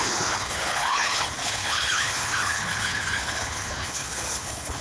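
Radio-controlled truggies racing on a dirt track, their motors whining up and down in pitch as they accelerate and brake. It is loudest as one passes close at the start and again about a second in.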